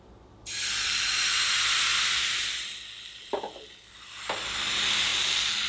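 Crepe batter sizzling as it is poured into a hot oiled ceramic-coated frying pan over a gas flame and swirled thin. The sizzle starts suddenly about half a second in and eases off as the pan is tilted. It picks up again after two light knocks of the pan on the burner grate.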